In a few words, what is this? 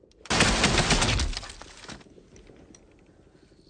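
gunfire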